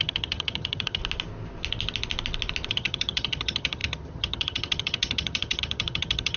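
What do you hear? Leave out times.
Fast typing on a mechanical keyboard in a switch sound test: stock and lubed-and-filmed Raed switches with full nylon housings, set against lubed-and-filmed alpaca V2 and Cherry MX Hyperglide Black switches.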